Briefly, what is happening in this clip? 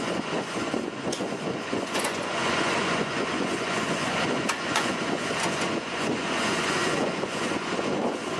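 Paratransit shuttle bus running steadily at idle while its Century wheelchair lift unfolds and lowers from the rear doors.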